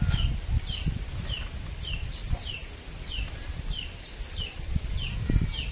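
A small bird repeating a short, falling chirp about twice a second, over a low rumbling background noise.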